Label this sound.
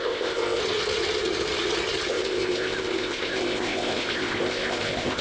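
cow urinating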